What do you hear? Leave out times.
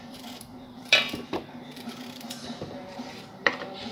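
Raw potato being sliced by hand with a small knife over a stainless steel pot: pieces dropping into the pot and the knife knocking against it make sharp irregular clicks and clinks, about seven of them.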